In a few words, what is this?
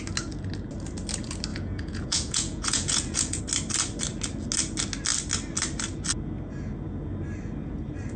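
knife chopping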